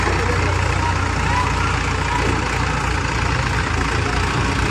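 Diesel engine of a mobile pick-and-carry crane running steadily, a low even rumble.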